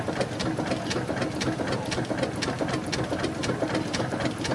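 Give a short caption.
Burrell Gold Medal steam tractor running, its motion work and valve gear giving a fast, even mechanical clatter.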